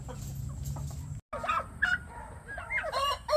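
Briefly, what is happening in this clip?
Backyard chickens clucking.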